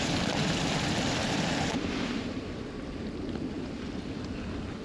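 Kavurma, egg and butter frying in a pan: a steady sizzling hiss with a few sharp pops in the first two seconds, going duller and quieter about two seconds in.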